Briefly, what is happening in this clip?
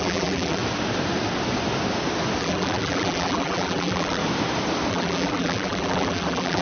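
Mountain stream rushing over rocks in small cascades.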